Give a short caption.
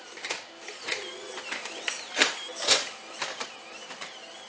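Atlas humanoid robot's hydraulic actuators whining faintly, wavering in pitch, amid mechanical clicks and footfalls as it pushes a metal push-bar door open and steps through.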